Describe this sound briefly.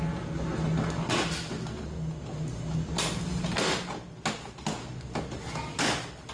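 Plastic side body panel of a Yamaha NVX scooter being pulled and worked loose by hand, giving several sharp plastic snaps and knocks as its clips and tabs shift.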